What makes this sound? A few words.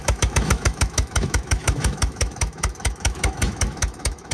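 tractor engine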